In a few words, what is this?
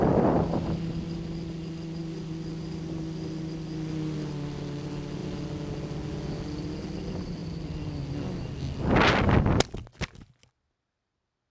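tricopter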